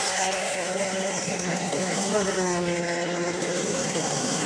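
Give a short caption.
Porsche 944 race cars' four-cylinder engines at speed, the pitch falling and rising as they brake and accelerate.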